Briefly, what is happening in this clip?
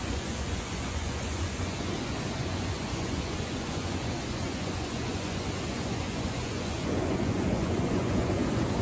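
Waterfalls rushing steadily. The sound changes abruptly a few times as it shifts from one fall to another.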